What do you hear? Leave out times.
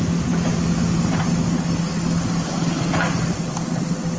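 Sumitomo SH210 hydraulic excavator's diesel engine running steadily under work, with several short knocks and scrapes from the bucket working soil and broken concrete.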